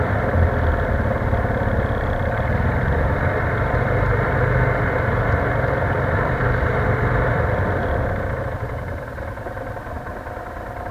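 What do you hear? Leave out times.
ATV engine running as the quad drives along the trail.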